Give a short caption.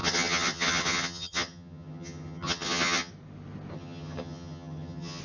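MIG welder tack-welding a steel repair patch into a car's rear wheel arch on a low setting (2 of 6).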